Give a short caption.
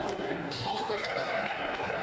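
Basketball bouncing on a hardwood gym floor during play, under steady spectator chatter and calls in a large gymnasium.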